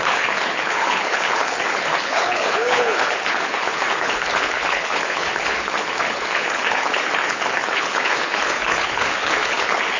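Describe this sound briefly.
Theatre audience applauding steadily, dense clapping throughout, with a few voices calling out now and then among it.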